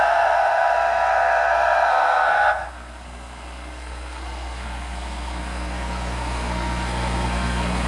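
A fire truck's air horn blasts as a steady multi-tone chord for about three seconds and cuts off suddenly. Then the engines of the passing fire trucks run, growing gradually louder.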